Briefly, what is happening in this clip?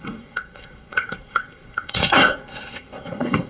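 Thin pressed-steel parts of a 1960s toy truck cab clinking, knocking and scraping by hand as the cab is worked apart into two pieces, in irregular bunches of small metallic clicks.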